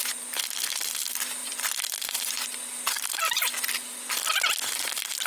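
Foil vacuum-sealed hop pack crinkling and dry whole-leaf hops rustling as they are shaken out into a plastic tub, in five or six bursts over a faint steady hum.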